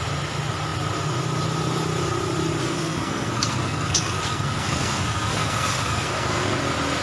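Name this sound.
vehicle engine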